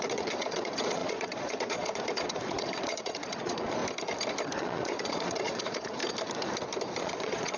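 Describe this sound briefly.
A winch motor running steadily, reeling the longline and hooked fish in up the beach.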